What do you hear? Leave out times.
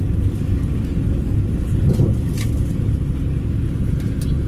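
Steady low rumble of a moving train heard from inside the carriage, with a few faint clicks.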